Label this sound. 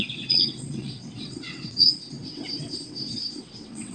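rooster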